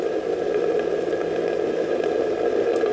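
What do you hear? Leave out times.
Steady rushing noise in a flammability test chamber while a polyester fleece sample burns, with scattered small crackles.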